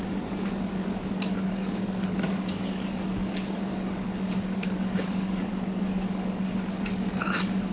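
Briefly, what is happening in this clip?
Close-up eating sounds: chewing and smacking with scattered small clicks from hand-eaten rice and chicken, over a steady low hum.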